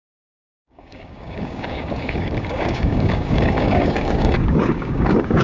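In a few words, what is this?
mountain bike crash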